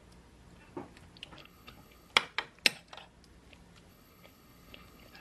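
Metal spoon clinking and scraping against a ceramic baking dish while spreading sauce: a handful of sharp clinks, the two loudest about half a second apart near the middle.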